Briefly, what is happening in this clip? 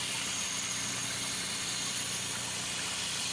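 Pressure-washer pump running with a steady hum under the even hiss of a water jet spraying into an air-conditioner coil.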